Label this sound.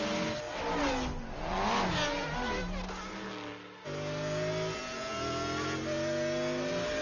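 race car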